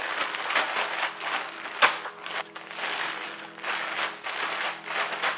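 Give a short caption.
Plastic zip-top bag crinkling and rustling in quick irregular bursts as hands squeeze and knead the chicken and vegetables in their oily marinade inside it.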